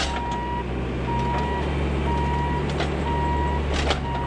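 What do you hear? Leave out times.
Bobcat T650 compact track loader's diesel engine running steadily while grading.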